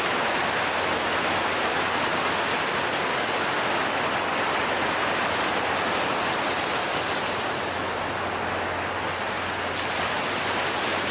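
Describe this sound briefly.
Ocean surf on a beach.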